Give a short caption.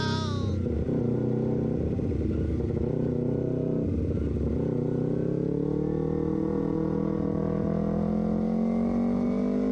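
Kawasaki Ninja sport motorcycle engine under way, heard from the rider's seat.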